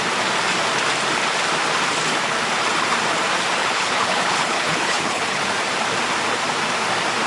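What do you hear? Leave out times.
Shallow creek water flowing steadily over stones.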